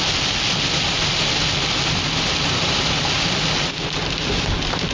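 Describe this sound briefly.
Heavy rain on a moving car heard from inside the cabin: a steady, loud hiss of rain and wet road.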